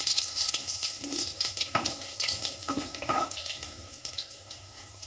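Dried red chilli, radhuni seeds and bay leaves sizzling and spluttering in hot oil in a kadai as the tempering is fried. It is a dense crackle that fades steadily, with the spices stirred by a spatula.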